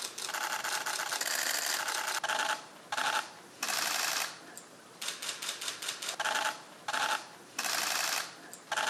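Press photographers' camera shutters firing in rapid bursts of clicks. About a dozen bursts follow one another, some brief and some lasting a second or two, with short gaps between.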